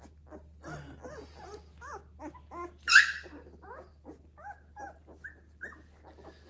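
Two-week-old Labrador puppies whimpering and squeaking, many short cries overlapping, with one sharp high yelp about two and a half seconds in. A steady low hum runs underneath.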